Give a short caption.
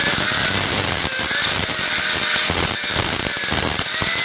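A crack cleaner's spinning wire-brush wheel scouring out a crack in concrete, with a gritty scratching and a motor whose pitch rises and falls as the load changes.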